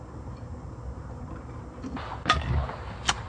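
Two sharp knocks about a second apart near the end, the first with a dull thump, over a steady low rumble.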